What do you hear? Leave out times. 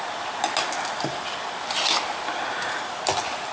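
Typing on a computer keyboard: irregular, faint key clicks.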